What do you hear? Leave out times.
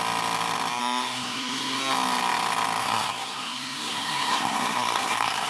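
Parkside PADM 1250 planer-thicknesser running and surface-planing an oak block at a 2 mm cut depth, its motor and cutter head giving a loud, steady whine.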